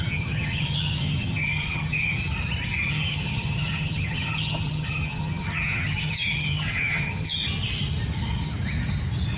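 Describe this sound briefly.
Steady high insect trill, with many short bird chirps and several sharp falling whistles scattered throughout, over a low steady rumble of background noise.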